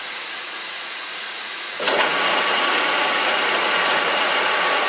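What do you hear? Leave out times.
CNC mill spindle running with an angle cutter milling a gash across the threads of a steel gear hob blank.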